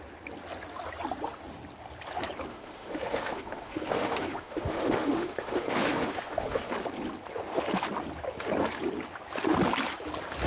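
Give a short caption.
Footsteps wading through shallow creek water.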